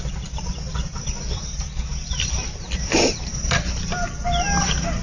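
A chicken clucking a few short times about four seconds in, with a single sharp knock just before it, over a steady low background hum.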